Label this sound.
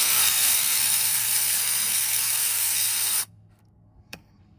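power ratchet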